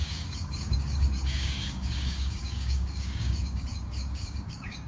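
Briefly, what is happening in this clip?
Garden birds singing and chirping together: a dense chorus of rapid high notes.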